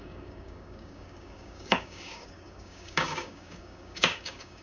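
Kitchen knife slicing through a cucumber and knocking down onto a cutting board: three sharp knocks a little over a second apart, over a low steady hum.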